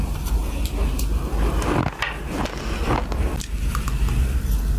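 Close-miked crunching of raw, uncooked rice grains being chewed in the mouth: a steady, gritty crackle broken by many sharp little cracks as the hard grains break between the teeth.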